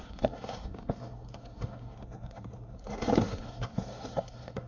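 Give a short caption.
Hands tearing the plastic wrap and cardboard off a sealed box of trading cards: irregular crinkling, tearing and clicks.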